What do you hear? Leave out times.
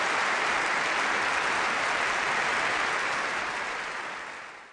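Large audience applauding.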